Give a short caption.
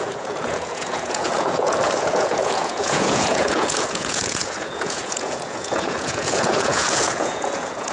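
Woven sack of live crabs rustling and crackling as it is handled right against the microphone, with many irregular clicks and scrapes that swell and fade unevenly.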